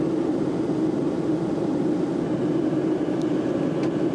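Steady engine noise of a passenger airliner, loud and even, with no change in pitch.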